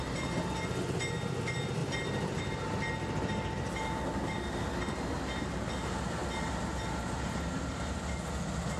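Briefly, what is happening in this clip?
Freight train led by Canadian National diesel locomotives approaching and passing close by, engines and wheels rumbling louder as they near.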